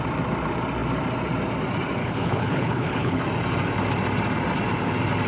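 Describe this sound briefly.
Rockwell Model 20 drill press running under power, motor and spindle turning.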